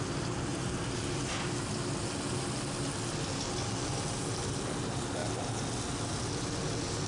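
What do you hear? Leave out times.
Floured chicken breasts frying in canola oil and butter in a hot sauté pan, a steady sizzle over a steady low hum.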